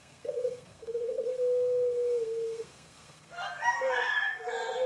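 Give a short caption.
Spotted dove cooing.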